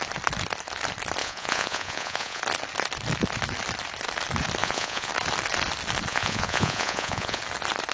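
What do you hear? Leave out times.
Rain and wind on loose plastic sheeting: a steady crackling patter, with gusts of wind buffeting the microphone as low rumbles now and then.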